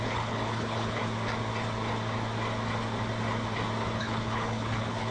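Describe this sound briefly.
Forge air blower feeding the fire while a steel blade is brought up to hardening heat.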